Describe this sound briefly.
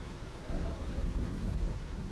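Thunderstorm: deep rolling thunder over steady rain.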